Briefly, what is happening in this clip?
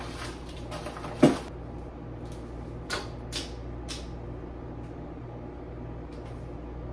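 Kitchen items being put away in wooden cabinets: a few scattered knocks and clinks as things are set on the shelves and the cabinetry is handled.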